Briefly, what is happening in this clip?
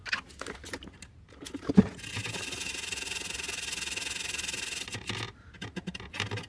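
Small tools and parts being handled during circuit-board repair work: scattered clicks and taps.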